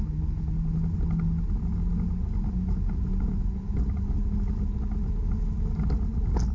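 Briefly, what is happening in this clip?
Steady low rumble of wind buffeting the microphone and tyre noise while riding along a paved trail.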